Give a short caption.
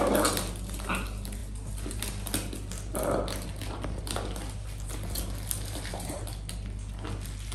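Macaws and a cockatoo feeding from a metal seed tray: a steady scatter of small clicks and crackles from beaks cracking seed and pecking at the tray.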